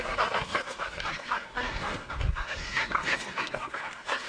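Pointing dog panting close by, quick short breaths in a steady rhythm.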